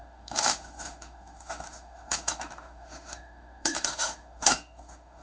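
Metal lid of a thin mini-ITX PC case being set down and fitted into place: a series of short metallic scrapes and clicks, the sharpest one near the end.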